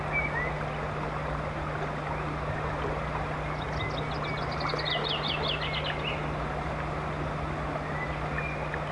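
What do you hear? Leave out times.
River water rushing steadily.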